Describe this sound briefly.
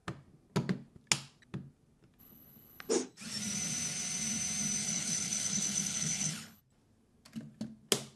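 Lego Technic parts clicking as they are handled.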